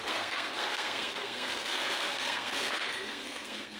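Plastic bags rustling and crinkling as they are handled, in several swelling surges.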